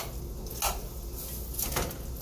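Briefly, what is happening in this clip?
A slotted metal spoon scrapes and clacks against a pan while beef lo mein noodles and vegetables are stirred and tossed.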